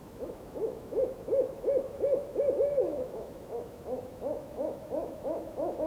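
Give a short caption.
An owl hooting.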